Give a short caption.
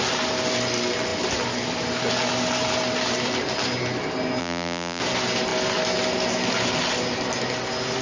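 Shark Navigator upright vacuum running with its brush roll turning, pushed back and forth over a carpet rug strewn with fine dirt and grit. Over the steady motor hum.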